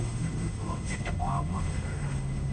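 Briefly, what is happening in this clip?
Car engine and road noise heard inside the cabin while driving, a steady low hum.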